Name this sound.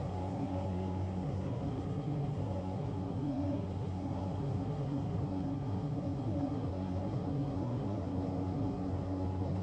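engine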